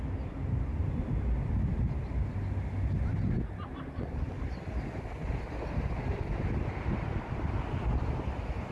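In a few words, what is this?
wind noise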